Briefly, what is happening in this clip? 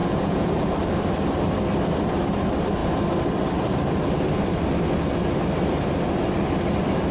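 Sanyo Electric Railway train running, a steady rail and running noise.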